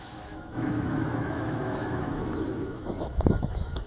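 A drawn-out rough noise for about two seconds, then several sharp knocks and bumps near the end from the camera and plastic toy figure being handled and moved.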